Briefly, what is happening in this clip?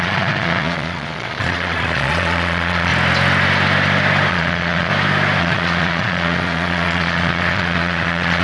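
Kubota tractor's diesel engine running steadily under way.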